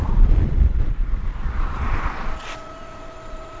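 Heavy, low road and wind rumble from a Hyundai Ioniq electric car driving on the motorway. About two-thirds of the way in it gives way to a steady high hum at the fast-charging station.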